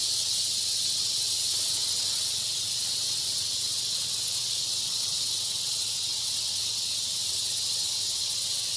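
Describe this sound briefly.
Steady high-pitched hiss of a forest insect chorus.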